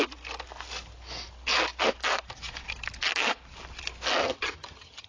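Duct tape being pulled off the roll in a quick, uneven series of short, harsh rips as it is wrapped around a cinder block.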